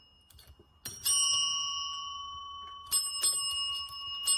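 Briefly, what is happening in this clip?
Chrome service bells tapped by cats' paws.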